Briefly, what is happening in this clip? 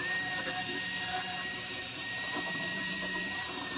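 Corded electric drill running a small wire brush against the rusty vise body, scouring off rust with a steady whine. It runs in three long stretches with brief stops between them.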